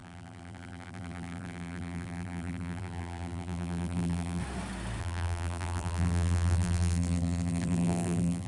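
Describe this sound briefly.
Small classic rally cars driven hard up a hill one after another, their petrol engines revving and falling back through gear changes, the engine note rising and dropping again and again.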